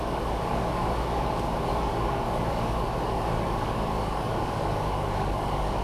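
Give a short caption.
Cessna 172's engine and propeller droning steadily, heard inside the cabin, the pitch stepping down a couple of times as power comes off for the landing and rollout.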